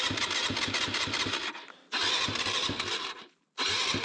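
Dirt bike engine being cranked on its electric starter in short repeated goes, three spells that start and stop abruptly with brief breaks about 2 s in and near the end.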